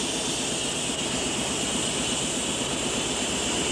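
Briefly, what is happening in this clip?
Diesel locomotive running steadily close by: a dense, continuous rumble with hiss.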